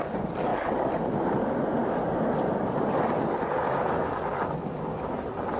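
Skateboard wheels and trucks running along concrete and a ledge, a steady rough rolling and scraping noise.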